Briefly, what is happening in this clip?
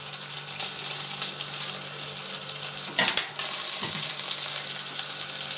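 Steak and pork chops sizzling steadily on the wire rack of a grill pan under a hot oven grill, with a steady low hum underneath.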